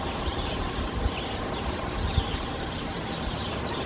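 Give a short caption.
Honeybees buzzing faintly at a hive entrance as they land and take off, with small birds chirping in the background.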